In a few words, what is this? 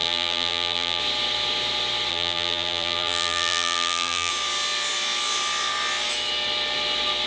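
table saw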